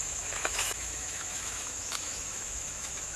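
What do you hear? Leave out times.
Steady high-pitched insect chorus, with a few brief rustles and crackles of banana leaves being handled.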